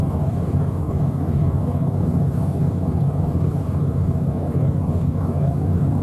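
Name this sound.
engine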